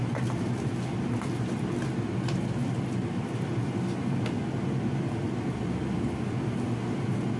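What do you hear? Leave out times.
Steady low background hum throughout.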